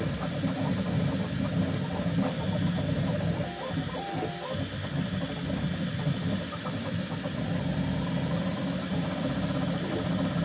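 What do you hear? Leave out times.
Bambu Lab X1 Carbon 3D printer at work.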